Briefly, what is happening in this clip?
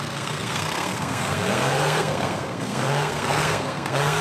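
Several demolition-derby pickup trucks' engines revving hard and falling back again and again, driven flat out, with repeated bangs of the trucks ramming each other.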